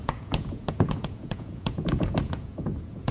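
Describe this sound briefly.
Chalk tapping and scratching on a blackboard as words are written, a quick, irregular run of sharp little taps.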